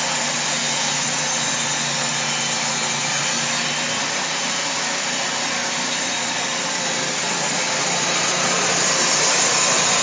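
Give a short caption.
Wood-Mizer LT40 band sawmill running, its band blade cutting lengthwise through a reclaimed Douglas fir piling in a steady, even sawing noise.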